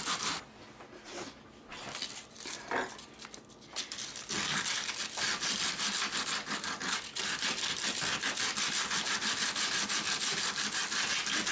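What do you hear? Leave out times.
Sanding sponge rubbed rapidly back and forth over a cured urethane-foam patch on the plastic corner of a cooler lid, smoothing the repair.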